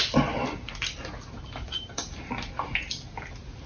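Snow crab leg shell cracking as the meat is pulled out: a sharp crack at the start, then faint small clicks and soft squishy handling.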